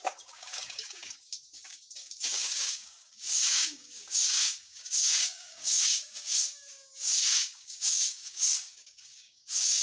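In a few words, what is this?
broom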